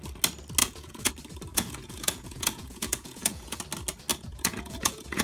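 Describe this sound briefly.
Two Beyblade Burst tops, Cho-Z Achilles and Dread Bahamut, spinning and clashing again and again in a plastic Beyblade stadium.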